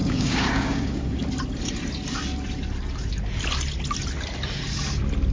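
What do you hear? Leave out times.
Water trickling and splashing in a few swelling bursts over a steady low rumble, with scattered small clicks.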